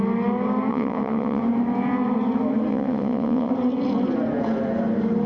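Several folkrace cars racing together at high revs, their overlapping engine notes rising in pitch and dropping back as they accelerate and shift.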